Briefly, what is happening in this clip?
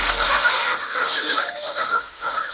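Domestic fowl calling in quick repeated bursts, over the rustle of plastic bags being handled and tied.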